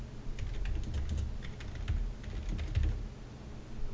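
Typing on a computer keyboard: a quick, irregular run of keystroke clicks as a short line of code is entered.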